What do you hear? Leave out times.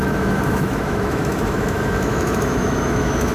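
Semi truck's diesel engine running at low speed with road noise, heard from inside the cab.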